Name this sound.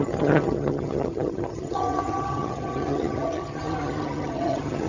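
church bell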